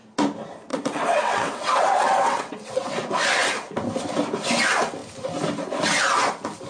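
Vintage Record No. 6 fore plane with its original iron taking thick shavings off a softwood board, about four full-length strokes each rising and falling as the blade cuts through. A light knock sounds just before the first stroke.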